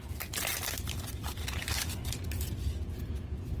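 Foil wrapper of an Upper Deck hockey card pack being torn open and crinkled by hand: a dense run of sharp crackles and rustles.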